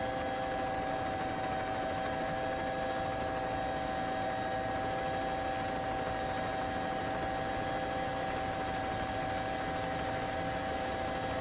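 Steady drone of a helicopter heard from on board, a few constant hum tones over an even hiss, with a short louder burst about half a second in.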